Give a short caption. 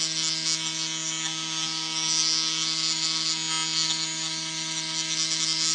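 Pullmax reciprocating sheet-metal machine running with a steady electric hum and a higher hiss on top, its forming tool working a round sheet-metal disc as it is fed around to smooth a shallow dish.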